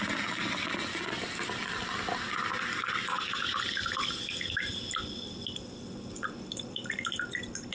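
Liquid pouring in a thin stream from an upturned aluminium can into a glass jar, splashing steadily at first, then breaking into separate drips in the second half as the can runs empty.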